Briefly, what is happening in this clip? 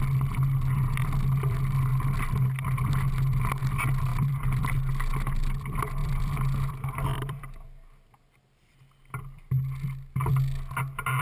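Mountain bike rolling fast down a gravel forest trail, heard from a camera mounted on the bike: a steady rumble of tyres on loose gravel with wind on the microphone and frequent small knocks and rattles.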